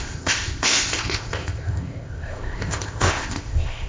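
A few light knocks from the plastic water bottle being handled, then one sharper thump about three seconds in, as the partly filled bottle is flipped and lands on a leather chair seat.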